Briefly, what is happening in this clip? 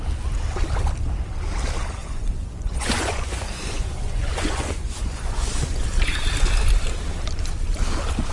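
Wind buffeting the microphone outdoors.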